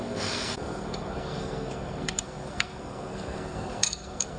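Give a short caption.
A steel ring spanner clinking and scraping on a kart's brake line fittings as they are tightened.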